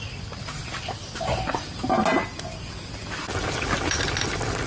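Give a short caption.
A metal spatula clicking and scraping against a large aluminium cooking pot.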